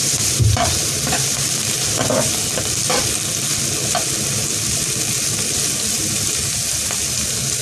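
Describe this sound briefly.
Shredded cabbage and carrot sizzling in ghee in a metal frying pan, a steady hiss, with a few short clicks and scrapes as a slotted spatula turns them against the pan.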